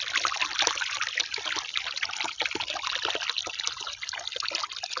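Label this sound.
pouring water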